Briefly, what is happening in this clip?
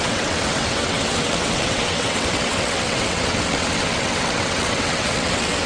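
Ssangyong Falls, a mountain waterfall, cascading down steep rock slabs: a steady, unbroken rush of falling water.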